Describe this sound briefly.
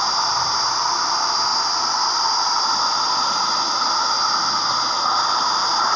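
RexBeti 700-watt HVLP electric paint sprayer running steadily while spraying paint: a high motor whine over a rush of air.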